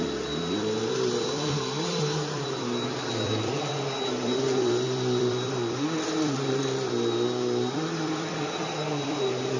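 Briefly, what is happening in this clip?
Bissell PowerForce Helix Turbo Rewind upright vacuum running steadily with a thin high whine, its lower hum rising and falling in pitch as it is pushed back and forth over a shag rug.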